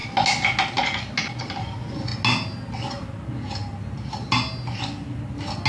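Stainless steel kitchen utensils clinking: a steel tumbler and plate knocking against steel bowls and a pot. A quick run of light taps comes first, then three separate louder clinks, each ringing briefly, a couple of seconds apart.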